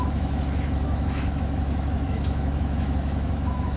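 Diesel engine of an Alexander ALX400-bodied Dennis Trident 2 double-decker bus running at a steady, unchanging speed. Two short high beeps sound, one at the start and one near the end.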